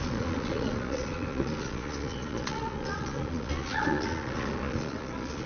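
A few short, high animal calls, about two and a half to four seconds in, over a steady background of noise and faint voices.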